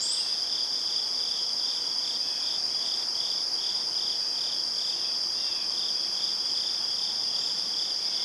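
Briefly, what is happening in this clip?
Insects singing in a steady chorus: one unbroken high trill.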